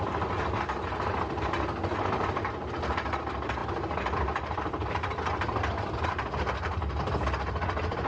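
Big Thunder Mountain Railroad mine-train coaster climbing its chain lift hill: a steady rumble of the train with a continuous clatter of clicks from the lift chain and anti-rollback ratchets.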